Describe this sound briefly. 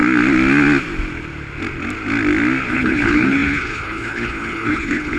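Motocross bike engine heard onboard from the rider's helmet, revving up and easing off again and again as the throttle opens and closes through the corners and straights, with two long hard pulls.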